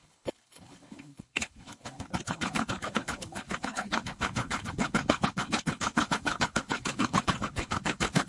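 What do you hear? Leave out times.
Wooden pestle pounding chillies, garlic and seasoning in a wooden mortar.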